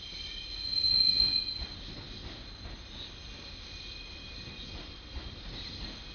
Near the railroad tracks, The train passes by, Bird calls
Changhua City, Changhua County, Taiwan